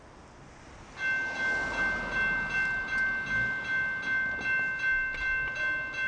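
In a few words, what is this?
crossing bell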